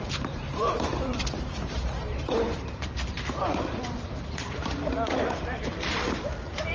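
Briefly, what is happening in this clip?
Tennis balls struck by rackets in a baseline rally on a clay court.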